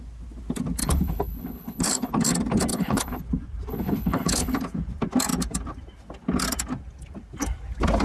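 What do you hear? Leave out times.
Hands working with battery cable, a wire stripper and metal ring terminals: a run of scattered clicks, rattles and rustles.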